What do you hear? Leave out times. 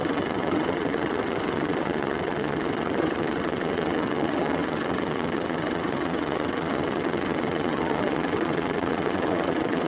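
Massey Ferguson 65 tractor's engine running steadily as the tractor is driven along, heard from the driver's seat.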